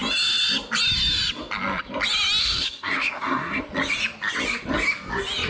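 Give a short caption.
Piglet squealing in distress while restrained and handled after an injection.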